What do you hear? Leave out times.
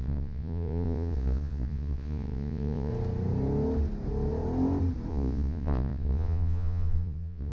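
Subaru BRZ's flat-four boxer engine heard from inside the cabin, revving up and dropping back again and again as the car is driven hard through a course.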